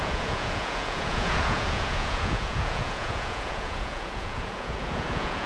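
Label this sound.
ocean waves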